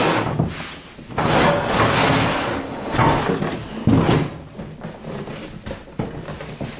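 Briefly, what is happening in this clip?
Cardboard box scraping and rustling as a Summit Viper SD aluminium climbing tree stand is slid out of it.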